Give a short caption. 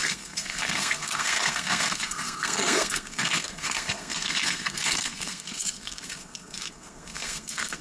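Plastic packaging being handled: rustling and crinkling in stretches, with scattered sharp clicks and knocks.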